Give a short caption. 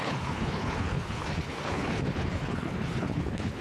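Wind buffeting the microphone over the wash of surf, in several outdoor sections that change in loudness at four abrupt cuts.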